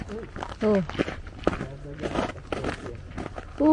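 Footsteps crunching irregularly on packed snow and ice along a trail. A voice calls out a short "Oh" about a second in, and there is another brief vocal sound near the end.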